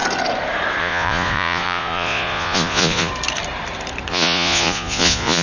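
The central locking on a converted ambulance's body door works: a few clicks about three seconds in, then one loud thunk about four and a half seconds in, the sound of its cheap generic lock solenoids. A quick run of latch clicks and jangling keys follows as the door is opened, over steady background noise.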